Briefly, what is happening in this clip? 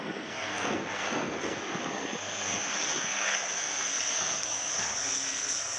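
A USAF F-15 Eagle's twin Pratt & Whitney F100 turbofan engines on final approach to landing.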